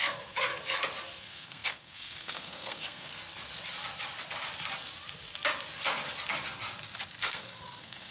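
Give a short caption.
Sous vide steaks searing on a flaming grill.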